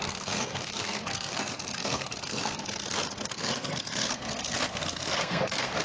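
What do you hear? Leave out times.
Supercharged V8 boat engine with open headers running loud and steady, with a dense crackle from the exhaust.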